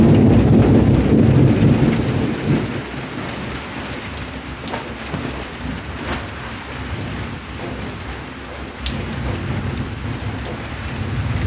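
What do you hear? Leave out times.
Steady rain falling.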